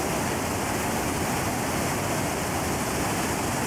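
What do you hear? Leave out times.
Water released through the open spillway gates of the Imatra hydropower dam, rushing through the Imatrankoski rapids channel as a loud, unbroken noise of churning whitewater.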